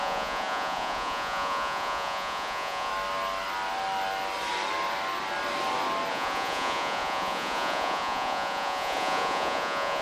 Dresden, Germany - Work in Church
8 October 2013, 11:00